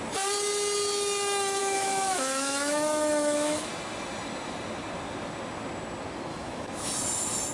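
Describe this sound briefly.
Trenitalia E464 electric locomotive with double-deck coaches running steadily as it approaches.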